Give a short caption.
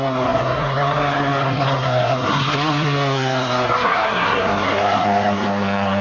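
Drift cars' engines revving hard and falling back again and again, with tyre squeal, over a string of short clips cut one after another. In turn a Nissan 350Z, a Subaru Impreza hatchback and a BMW 3 Series sedan slide sideways.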